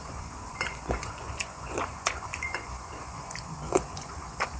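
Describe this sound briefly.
A person chewing raw shrimp and fresh vegetables close to the microphone: faint wet clicks and small crunches.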